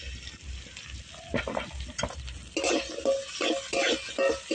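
Sliced onions sizzling in hot mustard oil in a kadai, with a spatula scraping and stirring them against the pan in repeated strokes, about two a second, starting about one and a half seconds in.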